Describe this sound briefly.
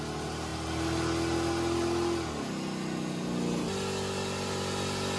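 Chevy S-10 pickup's engine held at high revs during a burnout, its rear tyre spinning on the pavement.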